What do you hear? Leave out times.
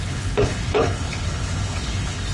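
Honey sauce sizzling and bubbling in a stainless steel frying pan while a wooden spoon stirs it. A few short knocks of the spoon against the pan come through.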